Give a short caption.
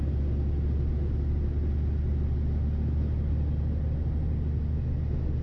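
Semi-truck diesel engine droning steadily inside the cab, with road noise.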